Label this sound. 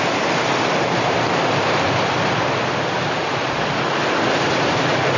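ocean waves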